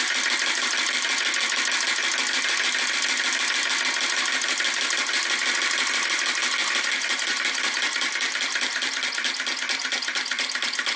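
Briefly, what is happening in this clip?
Retrol VE-01 crossbeam vacuum engine (flame licker) running with a steady mechanical clatter.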